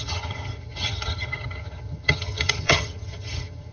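Stiff cardboard calendar folder being handled and unfolded: faint rustling and scraping of card, with a sharp tap at the start and two light taps near three seconds in.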